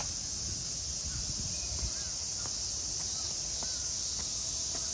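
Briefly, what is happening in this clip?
Steady high-pitched drone of a summer cicada chorus, with faint short chirps scattered through it and a low rumble underneath.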